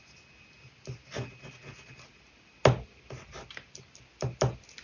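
A glue tape runner drawn across a strip of paper: soft scratchy strokes, then a sharp click about three seconds in and two more clicks near the end.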